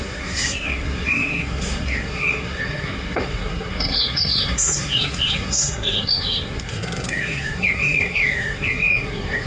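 Small songbirds chirping and whistling in short, quick phrases, several calls overlapping, over a faint steady low rumble of outdoor background. One sharp click about three seconds in.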